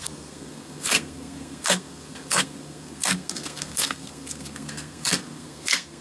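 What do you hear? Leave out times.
Hands kneading and squeezing slime, making a stream of sharp, wet pops, clicks and crackles.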